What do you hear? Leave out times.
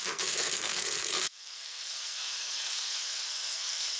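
MIG welder crackling as it lays a bead on a steel tube.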